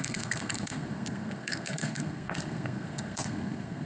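Computer keyboard keystrokes entering a terminal command: a quick run of key clicks in the first second, then a few separate key presses spread through the rest.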